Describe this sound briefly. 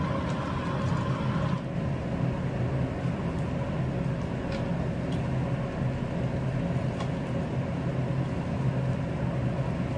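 Steady hum of a running kitchen appliance or fan.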